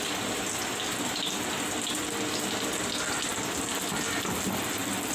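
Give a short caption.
Oil sizzling and crackling steadily around sago and potato cutlets shallow-frying in a pan, with a few sharp taps of a plastic spatula against the pan as they are turned.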